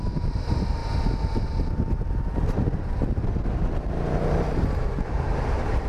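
BMW C650 GT maxi-scooter's parallel-twin engine running at road speed, with wind rushing over the microphone. The engine note swells briefly about four seconds in.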